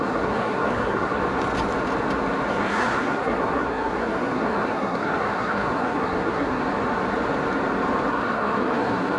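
Steady engine and tyre noise of a moving vehicle heard from inside its cabin, with one brief whoosh about three seconds in.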